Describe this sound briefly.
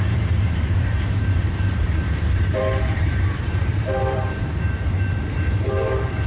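Amtrak passenger train rumbling past.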